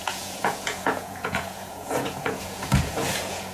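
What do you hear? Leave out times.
Small plastic K'nex pieces handled on a wooden table: scattered light clicks and rustles.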